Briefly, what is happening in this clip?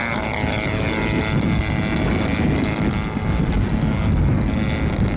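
Radio-controlled model airplane's engine and propeller running hard as it takes off and climbs away.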